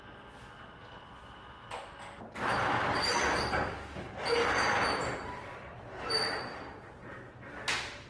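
A wooden slatted roller shutter being hauled up by its strap in several pulls. Each pull is a noisy swell of about a second with a thin squeak on top, and the last near the end is short and sharp.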